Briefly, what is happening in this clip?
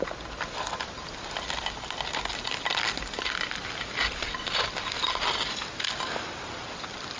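Crisp pan-fried flatbread crackling and crunching as it is folded by hand around a sausage and greens and lifted from a frying pan, with small clicks and scrapes against the pan.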